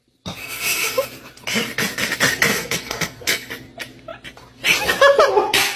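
A person laughing hard in a run of pulsing bursts, loudest and higher-pitched near the end.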